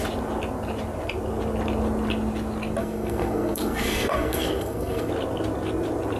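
A drinking glass of water knocks against the table as it is picked up: one sharp clink with a short ring about four seconds in, with a couple of fainter taps before it, over a steady low background hum.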